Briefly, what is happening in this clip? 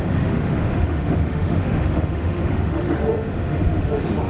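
Walt Disney World monorail train.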